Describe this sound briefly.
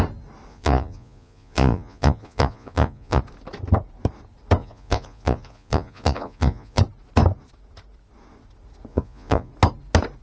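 Kings County camp axe chopping into a hard, knotty log for kindling.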